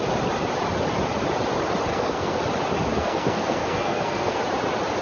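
Steady rushing of water pumped across a FlowRider surf machine's sheet wave.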